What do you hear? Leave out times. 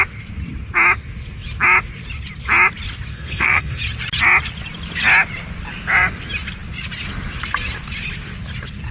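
Duck quacking: a fast run of about eight loud quacks.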